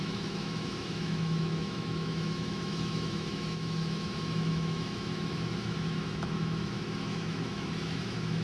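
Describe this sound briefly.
John Deere combine cutting soybeans, its diesel engine and threshing machinery running steadily under load with a strong low hum.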